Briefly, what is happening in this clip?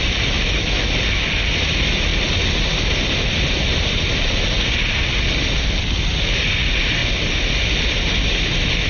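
Steady wind noise rushing over a helmet-mounted GoPro's microphone while riding a Kawasaki Versys 650 motorcycle at road speed, with a deep rumble and hiss and no engine note standing out.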